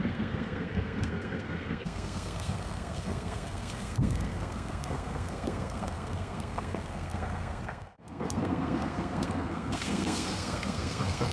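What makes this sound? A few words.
breaking palm leaves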